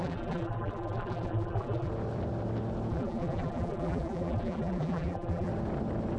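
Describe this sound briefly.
Gyrocopter's engine and pusher propeller running at take-off power through the take-off roll and lift-off, with wind rushing over the open cockpit.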